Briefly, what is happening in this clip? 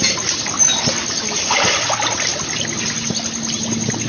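Water trickling and pouring.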